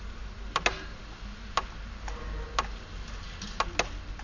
from/behind window, Mladinska, Maribor, Slovenia - alternating drops